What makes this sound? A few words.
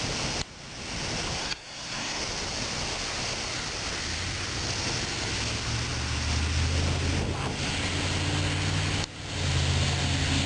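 oil burner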